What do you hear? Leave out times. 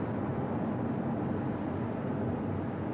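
Abarth 500e electric hatchback cruising steadily at motorway speed: a constant drone of tyre and wind noise with no change in pace.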